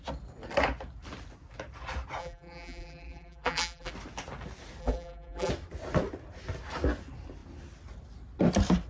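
Game map tiles being handled and moved on a table: scattered rustles and light knocks, a sharp click about three and a half seconds in, and a louder thump near the end.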